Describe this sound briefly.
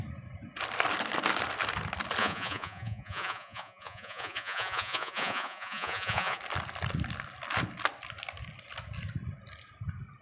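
Plastic snack packets crinkling as they are handled and opened by hand, in bouts with short pauses between.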